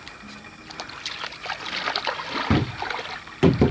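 Plastic kayaks being handled in shallow water at the shore: scattered small knocks and light water sounds, with a dull thump about two-thirds of the way through and a louder run of thumps near the end.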